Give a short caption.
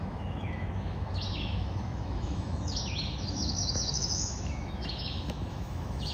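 Songbirds singing a steady string of short, high chirping phrases over a low rumble of wind.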